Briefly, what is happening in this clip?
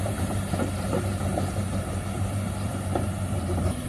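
Six-cylinder diesel engine of a Komatsu PC290LC-10 excavator idling steadily.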